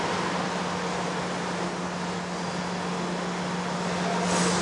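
Reid surface grinder running: a steady machine hum with one constant low tone, and a short hiss about four and a half seconds in.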